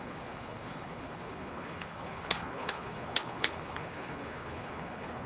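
A faint click, then four sharp clicks in quick succession over about a second, heard over a steady outdoor hiss.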